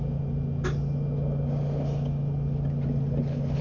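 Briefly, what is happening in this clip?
Cardboard box and brown paper packing being handled and rummaged through, with scattered sharp crinkles and taps, over a steady low machine hum.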